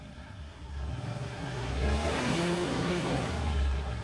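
Honda Vario 150 scooter's single-cylinder engine revving up under open throttle, its rear wheel spinning up through the CVT during a speed test. The engine note rises and grows louder from about a second in and is strongest over the last two seconds.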